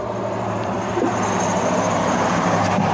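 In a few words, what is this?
vehicle engine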